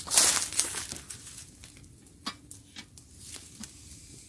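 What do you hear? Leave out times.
Dry fallen leaves rustling and crunching as someone moves and steps about in the leaf litter, with scattered small sharp clicks and snaps.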